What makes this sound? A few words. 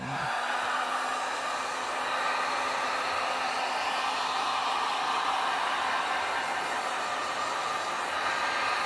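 heat gun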